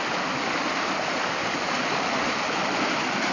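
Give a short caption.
Fast, muddy river rushing and churning over a stony bed close by, a steady, loud noise of running water around the legs of a person wading across in waders.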